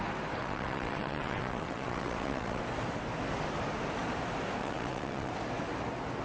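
Steady wind noise on the microphone over a low, even hum, with no distinct events.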